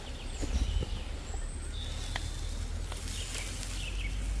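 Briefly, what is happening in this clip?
Small songbirds chirping in short, scattered calls over a steady low rumble, with a few faint knocks and rustles.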